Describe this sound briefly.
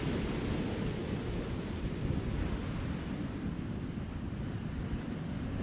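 Ocean surf breaking and washing onto a rocky shore, swelling with each breaking wave, with wind rumbling on the microphone.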